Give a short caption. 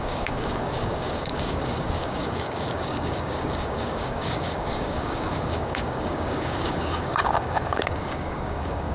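Wooden utensils tapping and scraping against a frying pan.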